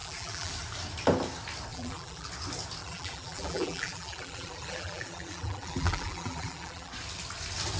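Water running and splashing in a bathtub while a puppy is washed, with a sharp knock about a second in and a few softer splashes later.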